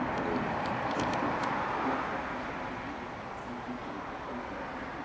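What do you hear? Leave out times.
Outdoor city ambience.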